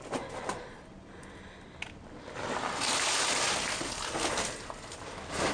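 Rainwater pooled in a sagging awning being tipped off, pouring over the edge in a splashing rush that starts about halfway through, is loudest soon after, and tapers off.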